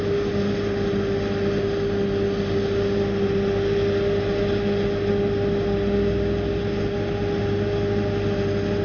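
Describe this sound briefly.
Claas Jaguar 850 self-propelled forage harvester chopping maize and blowing it into a trailer: its engine and chopping gear run steadily with a constant whine over a low drone, mixed with the Case IH CS 150 tractor's engine pulling the trailer alongside.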